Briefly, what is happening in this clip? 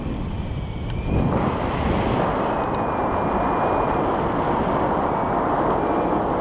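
Airflow of a paraglider in flight blowing across a pole-mounted GoPro's microphone: loud, continuous wind noise that rises and falls, with a few brief lulls.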